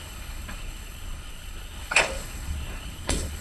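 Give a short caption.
Scattered sharp clicks and taps of pliers and hand tools on a riding mower's carburetor and engine parts.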